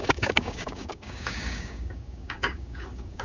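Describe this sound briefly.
A hand-turned 3/8 tap in a T-handle tap wrench cutting threads into a metal part held in a lathe chuck: faint, irregular clicks and scraping.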